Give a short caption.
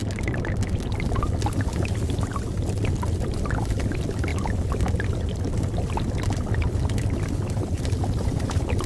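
Steady running, splashing water, like a continuous flowing water ambience, with many small drips and splashes scattered through it.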